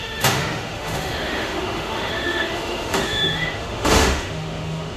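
Metro car's sliding passenger doors closing. Warning beeps repeat about once a second, with a sharp click about half a second in and another around three seconds, and the doors thud shut about four seconds in.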